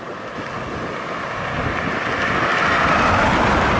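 International wildland fire engine approaching, its engine and tyre noise growing steadily louder through the second half, with wind noise on the microphone.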